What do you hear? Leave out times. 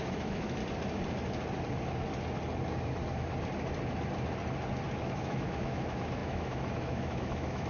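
A Ford 3600 tractor's engine running as the tractor drives off.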